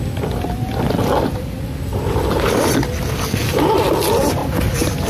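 RGT EX86100 V2 1/10-scale RC crawler's electric motor and gears whining in uneven bursts of throttle, loudest about two and a half and three and a half seconds in, as it climbs over wet mud and rock, with scrabbling and clicking from the tyres.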